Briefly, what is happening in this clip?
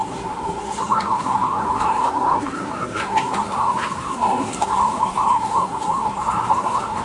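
Several zebra doves (perkutut) cooing at once in a dense, overlapping chorus of repeated rhythmic coo phrases.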